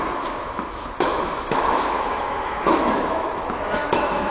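Tennis rally on an indoor hard court: a ball struck by rackets and bouncing, about five sharp pops, each echoing in the large hall.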